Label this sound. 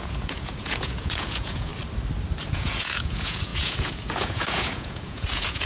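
dry leaves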